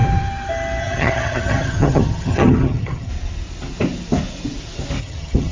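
Sliding doors of a stopped Chiba Urban Monorail suspended car working, with a few short chime tones in the first two seconds and a loud knock about two and a half seconds in, followed by lighter clicks.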